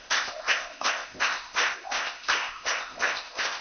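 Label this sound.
clapping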